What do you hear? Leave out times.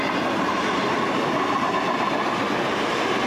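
Freight wagons of a steel train rolling past.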